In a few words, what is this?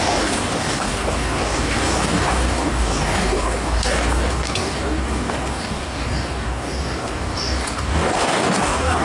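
sea waves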